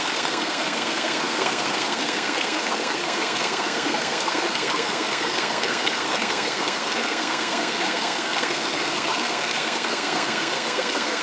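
Shallow stream running over rocks, a steady, even rush of flowing water.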